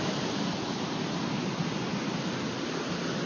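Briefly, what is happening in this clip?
Ocean surf breaking on a sandy beach: a steady, even rush of wave noise.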